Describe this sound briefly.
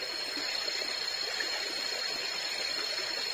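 Steady rush of a forest stream flowing, with a constant high-pitched whine over it.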